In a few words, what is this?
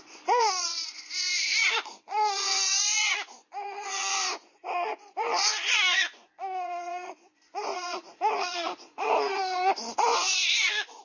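baby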